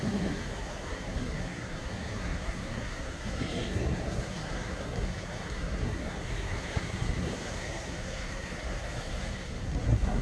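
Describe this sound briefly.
Wind buffeting the microphone over the wash of small waves breaking on the shore, with faint voices.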